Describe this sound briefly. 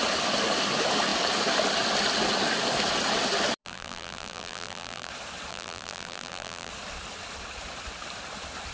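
Water cascading in a sheet off the edge of a micro-hydro turbine's intake collection box, a steady splashing rush.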